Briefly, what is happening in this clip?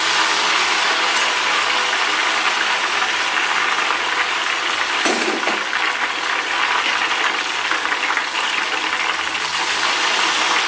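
Ghevar batter frying in very hot ghee in a steel pot.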